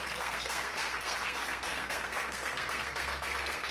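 Audience applauding: a dense, steady round of many people clapping.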